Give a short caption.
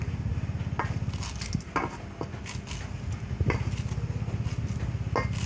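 Knife shaving kernels off a cob of white corn into a metal basin.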